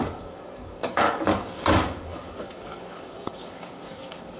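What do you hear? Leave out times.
Metal baking sheet being handled at an oven, scraping over the wire oven rack and knocking against it, with a few sharp clanks.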